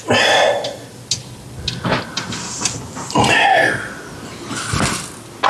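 Several separate metal knocks and scrapes as brake caliper parts and hand tools are handled. The loudest comes about three-quarters of half a second in, with another longer scrape around three and a half seconds in.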